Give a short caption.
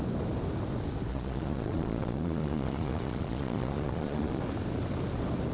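Loud, steady rush of airflow buffeting the microphone of a camera mounted on a hang glider in flight.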